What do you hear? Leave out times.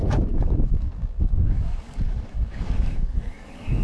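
Heavy wind buffeting on the microphone.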